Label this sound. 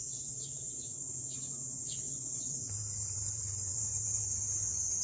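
insects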